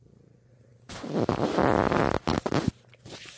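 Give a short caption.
Domestic tabby cat purring steadily while being stroked.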